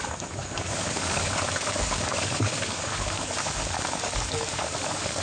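Pot of pork and tomato broth boiling on the stove: a steady bubbling with small pops, and one knock nearly three seconds in.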